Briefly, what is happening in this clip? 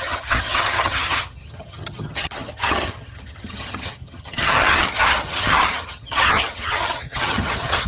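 Hand trowel scraping across wet, gravelly concrete in many short, irregular strokes as it spreads and smooths the fresh pour.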